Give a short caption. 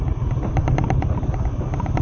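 Motorcycle running while being ridden, a steady low rumble with frequent small knocks and rattles.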